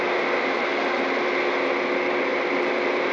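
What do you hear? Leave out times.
Airflow Systems clean-air unit's blower running: a steady rush of air with a constant hum.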